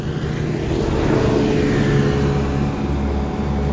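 A motorboat's engine running at a steady drone while under way, over a hiss of water.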